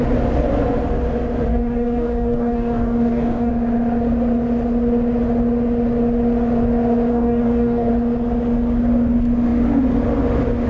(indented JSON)
{
  "title": "Lisboa, Portugal - 25 de Abril Bridge singing with the cars",
  "date": "2014-11-01 19:58:00",
  "description": "My girlfriend driving and I am by her side recording the resonant ambient of the bridge made by the cars.\nI used the MS mic of my ZOOM H6.\nThe audio footage is RAW, only have a fade in and out.",
  "latitude": "38.69",
  "longitude": "-9.18",
  "altitude": "1",
  "timezone": "Europe/Lisbon"
}